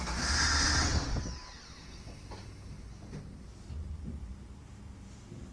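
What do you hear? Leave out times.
A short beep.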